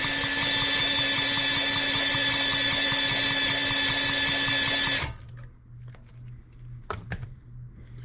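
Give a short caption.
DeWalt cordless drill, fitted with a 3/4-inch socket, spinning the flywheel of a Honda GCV190 mower engine at a steady speed to test for spark.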